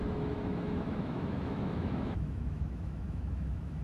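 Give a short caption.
Boat under way in fog: steady rushing wind-and-water noise with a low rumble.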